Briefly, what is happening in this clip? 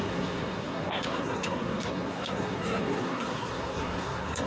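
Close-miked eating of noodles.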